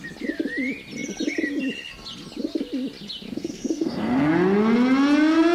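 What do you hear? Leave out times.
Eurasian collared doves cooing in short repeated phrases, with high bird chirps above them.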